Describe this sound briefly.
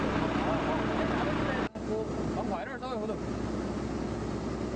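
Heavy truck engine idling steadily under indistinct voices.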